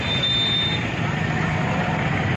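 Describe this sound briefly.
Outdoor roadside ambience.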